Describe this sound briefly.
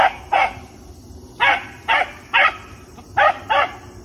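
Rabbit hound barking in quick clusters of short chop barks with pauses between, the barking of a hound working a rabbit's track.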